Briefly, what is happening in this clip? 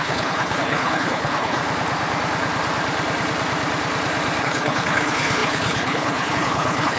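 An engine idling with a steady, even low pulsing.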